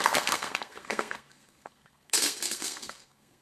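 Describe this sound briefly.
A crinkly packet of cat treats being shaken and rattled to call a cat.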